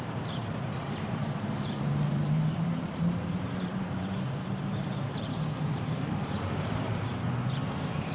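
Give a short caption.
Steady low rumble of distant motor traffic, with engine tones that slowly rise and fall in pitch.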